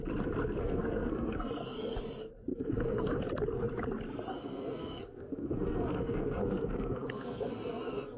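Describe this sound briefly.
A scuba diver breathing through a regulator, heard close to the camera.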